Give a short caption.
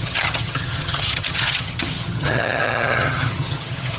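Thin Bible pages being leafed through: soft, scattered paper crinkles and flicks.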